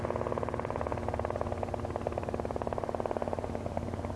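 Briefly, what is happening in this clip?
Single-engine Cessna 172R Skyhawk at full takeoff power.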